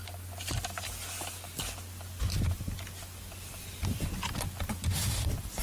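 Handling noises: scattered clicks, knocks and soft thumps as a small cat-shaped lamp and nearby cables are picked up and moved about, over a steady low hum.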